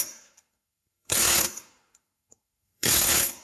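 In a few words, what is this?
air chisel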